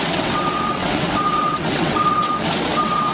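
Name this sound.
reversing alarm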